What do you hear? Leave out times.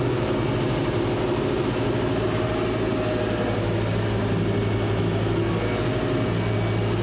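John Deere 5085M tractor's diesel engine running steadily while it mows trail with a brush hog rotary cutter behind it.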